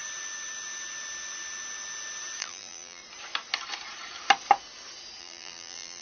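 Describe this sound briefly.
3Doodler 3D printing pen's filament drive motor whining in three long runs, each switching on and off abruptly, with a fainter whir in the gaps.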